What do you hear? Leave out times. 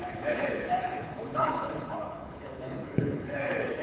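Football players' shouts and calls across an outdoor pitch, with a few sharp thuds of the ball being kicked.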